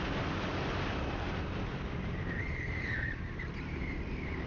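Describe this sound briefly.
Go-kart engine running hard as the kart laps the track, heard from on board.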